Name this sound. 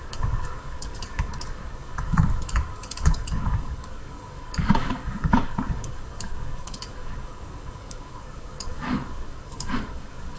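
mouse and keyboard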